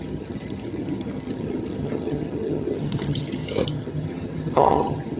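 Silicone spatula stirring a wet, thick batter of flour and blended prawn heads and shells in a plastic bowl, a steady wet squelching. About four and a half seconds in there is one sharp knock with a brief ring.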